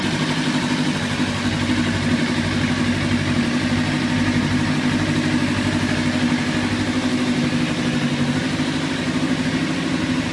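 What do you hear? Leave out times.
Kawasaki Ninja 300's parallel-twin engine idling steadily through a LeoVince SBK aftermarket exhaust, with no revving.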